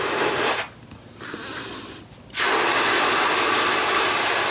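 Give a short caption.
A woman blowing up a latex balloon by mouth: four long puffs of breath pushed into the balloon, with quieter pauses between them.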